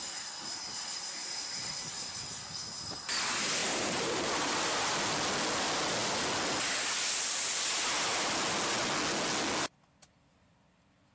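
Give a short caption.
F/A-18 jet engines running loud on an aircraft carrier's flight deck, a dense rush of jet noise with a high, steady turbine whine.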